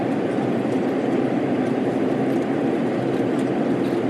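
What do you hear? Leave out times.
Steady in-flight cabin rumble of an Airbus A330-300: engine and airflow noise heard from a seat inside the cabin, unchanging, with a faint steady hum under it.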